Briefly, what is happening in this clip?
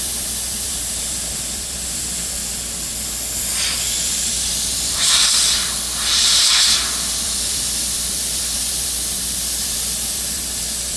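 Iwata HP-CS Eclipse gravity-feed airbrush spraying opaque yellow paint: a steady high air hiss.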